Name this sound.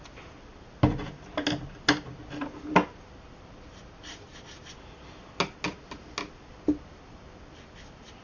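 scraping card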